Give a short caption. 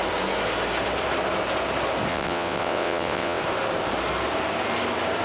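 Caterpillar D8N crawler dozer working under load, its diesel engine running steadily with the clatter of its steel tracks as it pushes a bladeful of overburden.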